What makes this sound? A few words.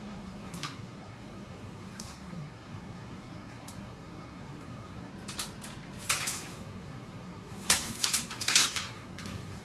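cockatoo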